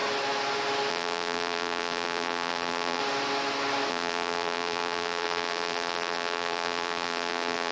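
Steady room tone: an even hiss with a faint, steady hum underneath.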